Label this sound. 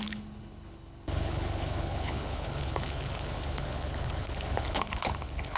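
car tyre crushing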